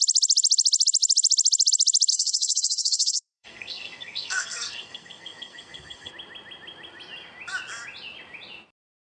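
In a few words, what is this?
animals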